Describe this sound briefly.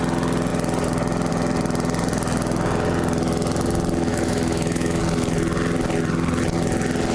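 Lawn mower engine running steadily at a constant speed, close to the microphone.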